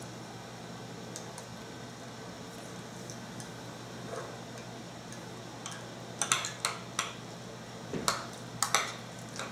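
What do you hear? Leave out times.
Metal spoons clinking against ceramic bowl and mug during stirring and scooping.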